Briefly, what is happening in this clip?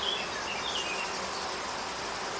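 Steady high-pitched insect chirring, cricket-like, running without a break.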